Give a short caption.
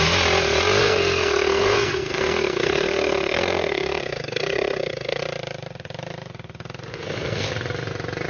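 Dirt bike engines revving up and easing off repeatedly under load as the bikes climb a muddy trail, the engine pitch rising and falling.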